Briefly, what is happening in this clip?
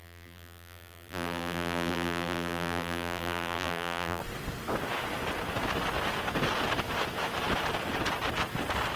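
Motorcycle engine running at low speed with a quiet, steady hum.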